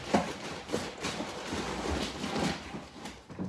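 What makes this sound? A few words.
packing paper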